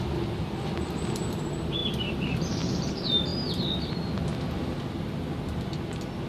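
Steady hiss of falling sleet and rain with scattered faint ticks of drops, while a small songbird gives a few short high chirping phrases from about one and a half to three and a half seconds in.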